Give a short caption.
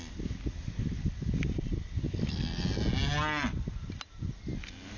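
Cattle mooing, about five calls.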